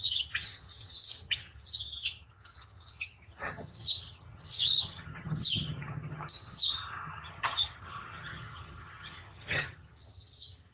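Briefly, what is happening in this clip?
Baby macaque screaming over and over.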